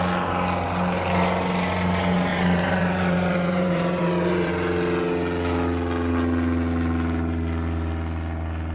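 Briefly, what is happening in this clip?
Light propeller aircraft's piston engine running steadily.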